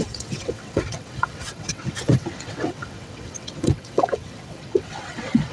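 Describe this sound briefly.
Scattered small knocks and clicks.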